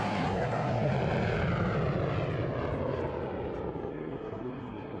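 MiG-17 jet fighter flying past with its afterburner lit: a loud jet roar whose pitch slides downward as the aircraft passes and draws away, easing slightly in loudness near the end.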